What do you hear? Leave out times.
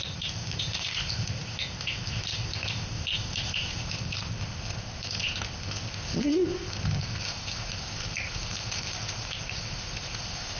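Onion pakoda batter frying in hot oil in a kadai.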